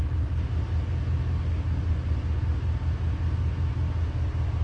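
Steady low rumble of an idling engine, cutting off abruptly near the end.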